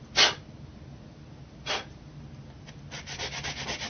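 Sandpaper rubbing on a soft pine knife scale by hand: two single scrapes early on, then quick back-and-forth sanding strokes, several a second, starting again near the end.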